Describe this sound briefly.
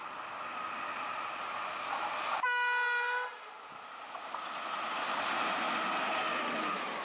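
A WAP-5 electric locomotive hauling an express passenger train comes on at speed, the running noise of wheels on track growing louder.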